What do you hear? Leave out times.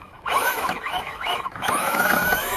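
Electric RC car motor and gearing whining as the throttle is worked, the pitch rising and falling over and over. It stops briefly a few times and ends in a falling whine as the car slows.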